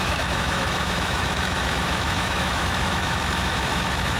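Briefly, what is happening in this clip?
Tractor diesel engines, the nearest a Massey Ferguson 260, running steadily.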